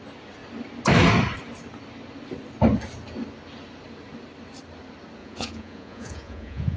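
An Opel Corsa B's door slammed shut about half a second in, echoing off the concrete of the covered parking area, followed by a softer thump two seconds later. Near the end, a low rumble builds and ends in a sharp click.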